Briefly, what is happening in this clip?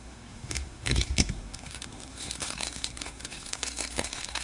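Crisp bread-crumb crust of a deep-fried mozzarella corn dog crackling and tearing as it is broken open by hand.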